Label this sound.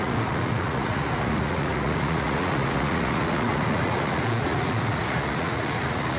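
metro train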